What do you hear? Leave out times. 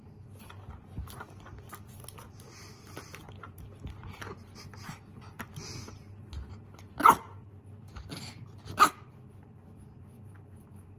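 Shiba Inu puppy giving three short, sharp barks.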